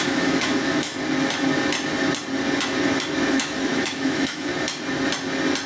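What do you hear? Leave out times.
Hand hammer striking a red-hot iron bar on a steel anvil: a long run of regular ringing blows with a few short pauses while the bar is forged into a scroll. A steady hum from the forge's air blower runs underneath.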